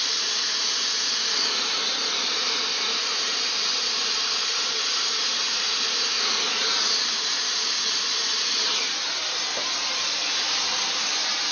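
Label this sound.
gas torch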